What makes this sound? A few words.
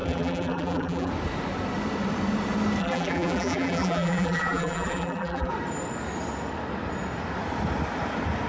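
street traffic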